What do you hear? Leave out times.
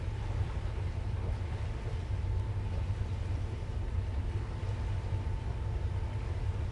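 Steady low rumble of the expedition ship MV Sea Venture's engines and machinery as she cruises slowly, with a steady hum tone riding on top.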